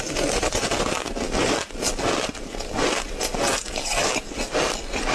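Ice being crunched and chewed in the mouth, close to a clip-on microphone: crackly crunches about twice a second.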